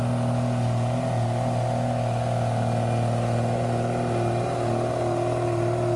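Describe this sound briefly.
Dodge pickup truck's engine held at high, steady revs under full load while pulling a weight-transfer sled.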